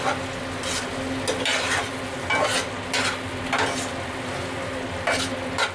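Metal spatula stirring and scraping thick tomato chutney around an aluminium pot in irregular strokes, with a short lull just past the middle. Under it the sauce sizzles steadily as its remaining water cooks off.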